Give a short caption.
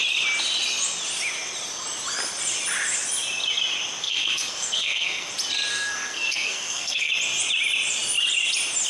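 Amazonian forest bird chorus: many birds chirping and trilling over one another, over a steady high-pitched drone.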